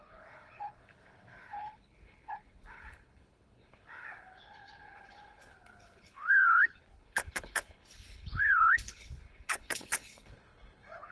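Indian ringneck parrot making soft, quiet chatter, then three loud whistles a few seconds apart, each a quick wavering glide up, down and up in pitch. Sharp clicks come between the whistles.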